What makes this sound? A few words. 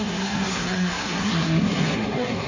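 race car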